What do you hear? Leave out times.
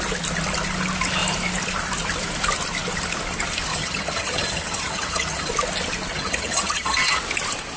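A spoon clinking now and then against an aluminium mess tin.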